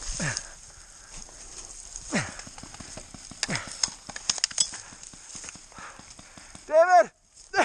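Irregular pops and snaps of paintball fire, with a few short falling whooshes spread through it. A loud, short shout near the end.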